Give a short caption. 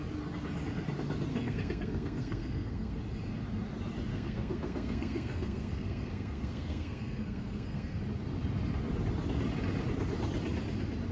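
Double-stack intermodal freight cars rolling past: a steady rumble of steel wheels on rail, with repeated wheel clicks.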